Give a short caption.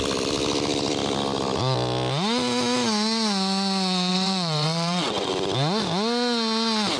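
Two-stroke chainsaw running steadily under load while cutting.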